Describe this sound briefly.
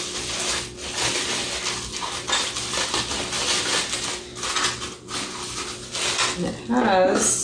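Clear plastic wrapping crinkling and rustling as a small mini lantern is worked out of it by hand, in irregular scrunches.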